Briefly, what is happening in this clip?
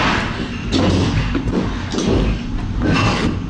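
Jjajangmyeon noodles being slurped from chopsticks.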